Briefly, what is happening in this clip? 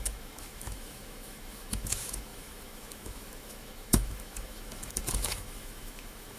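Computer keyboard keystrokes and mouse clicks, scattered singly and in a few short runs of taps with pauses between.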